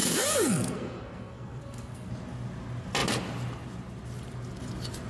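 Impact wrench hammering through a 19 mm pinless impact swivel socket on a rusted bolt, loud and rapid, stopping about half a second in with a brief whine that rises and falls as the bolt breaks. A single sharp knock follows a couple of seconds later.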